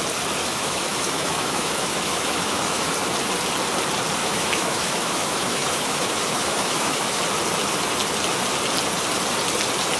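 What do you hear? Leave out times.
Steady rain falling: an even hiss with scattered faint drop ticks, unchanging throughout.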